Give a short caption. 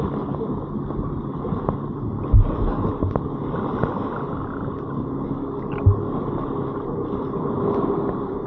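River water sloshing and gurgling close to the microphone, with a few dull thumps.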